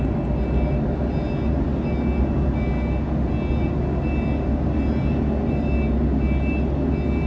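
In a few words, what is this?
forklift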